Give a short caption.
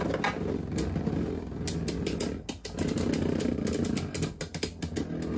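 Two Beyblade Burst tops, Vanish Fafnir and Whirl Helios, spinning in a plastic stadium. Their tips make a steady whirring on the floor, broken by many sharp, irregular clicking hits as the tops collide and glance off each other.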